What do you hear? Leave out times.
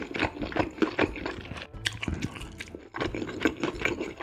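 Chewing and chopsticks clicking against dishes.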